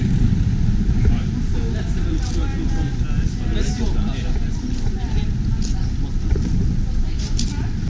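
Steady low rumble of several wheeled suitcases rolling over paving stones, mixed with wind on the microphone, with a few light clicks from the wheels crossing joints.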